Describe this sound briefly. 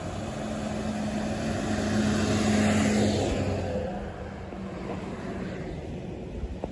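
Highway traffic with a tractor-trailer passing close by.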